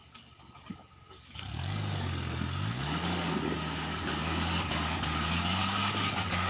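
Suzuki Jimny off-roader's engine revving hard under load as it claws up a slippery rocky slope. It comes in loudly about one and a half seconds in, climbs in pitch, then holds at high revs.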